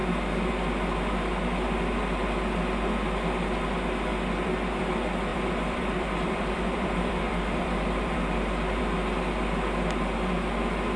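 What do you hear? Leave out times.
A stationary Newag Acatus electric multiple unit's on-board equipment running with a steady, even whir and hum.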